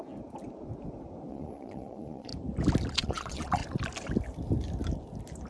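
Water lapping against a small boat's hull. About three seconds in, a run of irregular sharp splashes begins as a hooked fish is hauled to the surface beside the boat on a handline.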